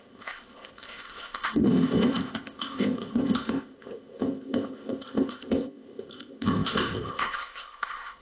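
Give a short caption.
Irregular small clicks and knocks of plastic and metal airsoft gun parts being handled and turned over in the hands.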